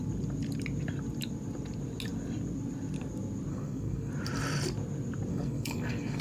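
Someone eating noodle soup: chewing, with scattered light clicks of a metal fork and spoon against a ceramic bowl. Two short breathy puffs, one at the very start and one about four and a half seconds in, from blowing on a hot spoonful of broth.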